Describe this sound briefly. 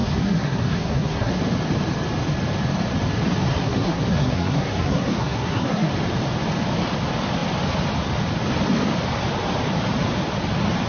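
Steady, loud aircraft cabin noise: a dense low rumble of engine and airflow, with a faint thin steady whine above it.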